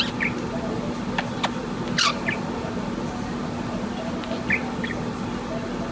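English budgie making a few short chirps, with one louder, quickly falling chirp a little over one and a half seconds in. Two sharp clicks come about a second in.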